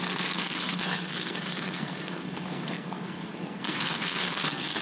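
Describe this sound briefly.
Clear plastic zip-top bag crinkling in the hands as shredded cheese is shaken out of it, in two spells of rustling.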